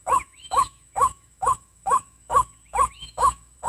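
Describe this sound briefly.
White-breasted waterhen (wak-wak) calls.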